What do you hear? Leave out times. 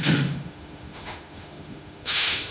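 Chinese brush sweeping across mulberry paper in quick strokes.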